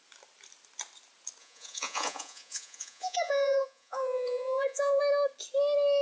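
Light clicks and crinkling as a small plastic toy and its packaging are handled. About three seconds in, a voice starts singing long, steady held notes on nearly one pitch, with short breaks between them.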